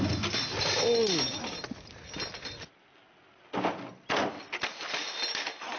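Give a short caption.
BMX bike and rider crashing onto asphalt off a kicker ramp: a clatter of metal and body hitting the pavement and scraping along.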